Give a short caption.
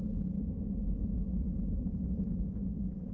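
Steady wind and road rumble from a camera riding on a racing bicycle at speed, low and unbroken, with faint ticks over it.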